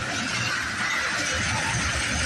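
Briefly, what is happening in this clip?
Freight train of open box wagons rolling slowly past, the wagons' wheels squealing high and metallic over a steady rumble of wheels on rail.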